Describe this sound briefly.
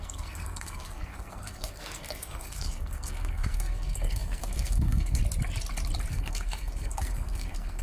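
Small submersible fountain pump jetting water up in a shallow tub, the water splashing and dripping back onto the surface in a steady patter.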